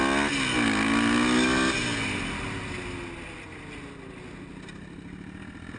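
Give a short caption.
Honda sport quad's single-cylinder four-stroke engine running along a trail.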